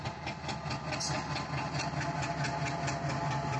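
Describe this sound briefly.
Diesel locomotive and passenger coaches passing at speed.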